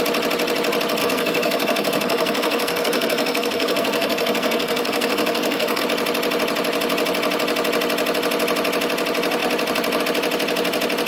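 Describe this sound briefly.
Ricoma multi-needle embroidery machine stitching lettering at speed: a rapid, even clatter of the needle bar and hoop drive that holds steady.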